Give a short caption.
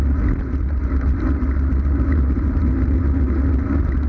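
Steady, loud wind rush and rumble on a bike-mounted GoPro's microphone during a fast road-bike descent, with road and tyre noise underneath.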